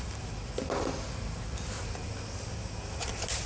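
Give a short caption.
A few light clicks and taps from handling a plastic spice shaker while seasoning the meat.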